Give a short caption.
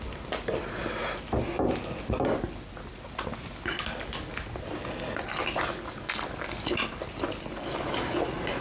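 Close-up eating sounds of fufu and slimy okra stew eaten by hand: wet chewing, with frequent short mouth clicks and squelches of the sticky food.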